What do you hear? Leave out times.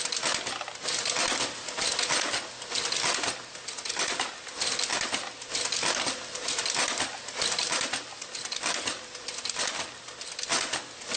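Sheet-metal stamping press cycling a progressive deep-drawing die for pen and pencil cases. Sharp metallic strokes come in a quick, even rhythm, each with a clinking ring.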